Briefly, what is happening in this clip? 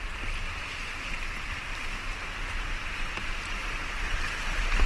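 Steady rushing of river rapids heard from a kayak on the water, with a few short paddle splashes and low bumps on top.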